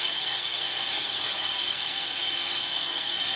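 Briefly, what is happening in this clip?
Large vertical sawmill band saw running steadily with a constant high whine, its blade cutting through a hardwood slab on the log carriage.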